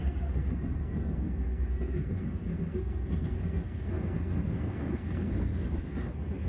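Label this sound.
freight train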